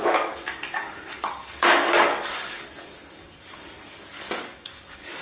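Handling noises: a few short knocks and rustles as the heat gun's cord and plug and a crimped cable lug are picked up and moved about, the loudest about two seconds in, then only faint small sounds.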